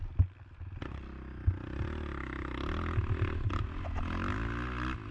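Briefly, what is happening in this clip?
Honda TRX450ER quad's single-cylinder four-stroke engine being ridden hard, revving up and down over and over, with clattering knocks.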